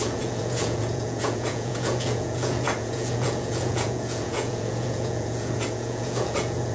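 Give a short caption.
Chef's knife cutting celery into julienne on a plastic cutting board.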